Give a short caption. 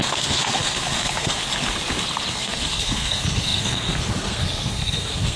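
Scattered light knocks and clicks at an irregular pace over a faint steady hiss.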